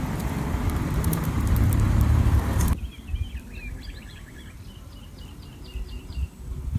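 Sausages sizzling and crackling on a wire grill over campfire coals, with a loud low rumble, cutting off abruptly about three seconds in. Then a small bird sings a quick run of repeated chirps.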